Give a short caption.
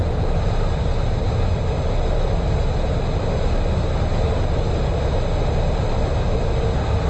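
Steady driving noise of a car on an asphalt road.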